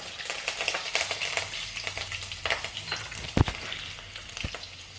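Cumin seeds, whole spices and slit green chillies sizzling in hot oil in a stainless-steel kadhai, with rapid sharp pops and spatters throughout. A low thump comes about three and a half seconds in, and a softer one a second later.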